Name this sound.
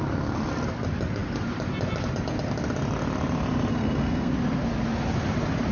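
road traffic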